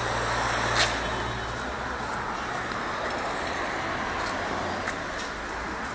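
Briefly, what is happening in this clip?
Street traffic noise: a steady rush of passing vehicles.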